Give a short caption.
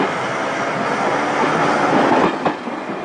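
Deutsche Reichsbahn double-deck push-pull train passing close by, pushed by a class 243 electric locomotive.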